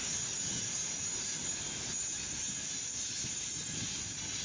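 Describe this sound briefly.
A freight train's open wagons rolling steadily past over a level crossing: a continuous rumble of wheels on rail with a steady high hiss.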